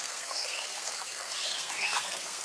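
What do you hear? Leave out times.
Many small birds chirping and calling over a steady background hiss.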